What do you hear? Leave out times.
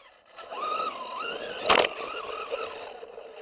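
Radio-controlled monster truck being driven over rough ground, heard from the car itself. Its motor and gears whine, rising and falling with the throttle in three spells, over the scrape of the tyres.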